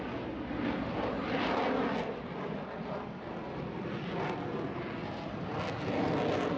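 Loud, steady jet noise from a USAF Thunderbirds F-16 fighter flying overhead, with a rough, crackling edge to the sound.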